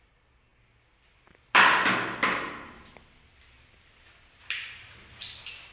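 Raw eggs knocked against the rim of a non-stick cooking pot: two sharp knocks a little over half a second apart, each with a short ringing tail, then lighter clicks near the end as an eggshell is cracked and pulled apart.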